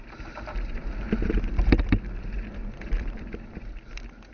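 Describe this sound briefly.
Mountain bike riding fast down a dry dirt trail: a steady rumble and crunch of the tyres on packed dirt.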